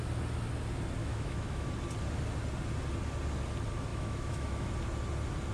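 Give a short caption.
Comco Ikarus C42 ultralight's engine and propeller running steadily, heard inside the cockpit along with airflow noise, during the final approach and the rollout on the runway after landing.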